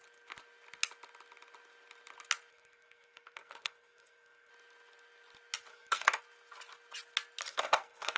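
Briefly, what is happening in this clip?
Irregular clicks, taps and short scrapes of small hand tools on a Tolomatic air cylinder as retaining-ring pliers work its retaining ring out, with a steady faint hum underneath.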